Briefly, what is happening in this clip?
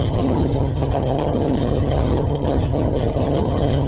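Mason's trowel scraping and rubbing wet mortar against masonry and a steel grille frame, a continuous rasping without sharp knocks, as the grille is bedded into the wall.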